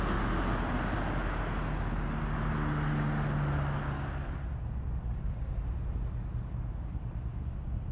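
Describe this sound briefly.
Road traffic passing on a highway.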